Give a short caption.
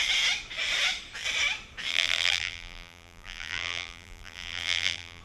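Gang-gang cockatoos calling.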